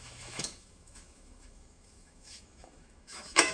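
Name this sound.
frying pan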